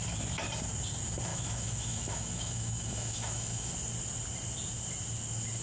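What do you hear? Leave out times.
Steady high-pitched chorus of crickets and other insects.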